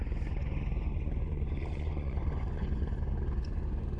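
Helicopter running steadily: a fast, even rotor beat under a constant engine hum.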